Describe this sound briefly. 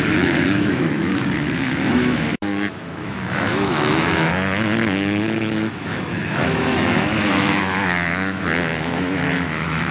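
Motocross dirt bike engines, a four-stroke 450 among them, revving and letting off around a track, the pitch rising and falling with the throttle.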